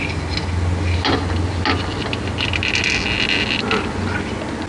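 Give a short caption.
Sparse small clicks and taps from hands handling a metal screw-top jar lid fitted with a thread-wrapped metal tube.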